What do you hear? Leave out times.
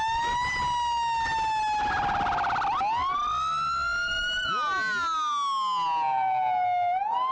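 Emergency-vehicle sirens on passing fire and police vehicles wailing in slow rising and falling sweeps.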